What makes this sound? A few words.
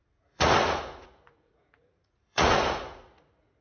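pistol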